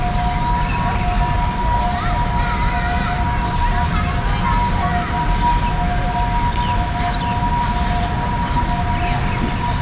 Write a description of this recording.
in the Park, Traffic sound, birds sound, Children's play area